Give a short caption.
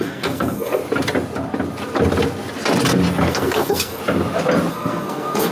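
Irregular footsteps, knocks and clatters as someone walks through the connecting sliding doors and coupled cab-end gangway of a stationary JR West 227 series electric train.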